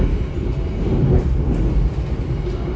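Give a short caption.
Inside a Jayakarta Premium economy passenger coach on a moving train: a steady rumble of the wheels on the rails, with occasional faint clicks and knocks from the running gear.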